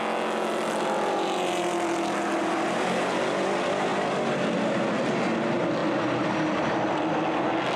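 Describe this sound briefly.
A pack of Outlaw Late Model stock cars racing, their V8 engines running loud together, the pitch of the pack rising and falling as the cars speed up and slow through the turns.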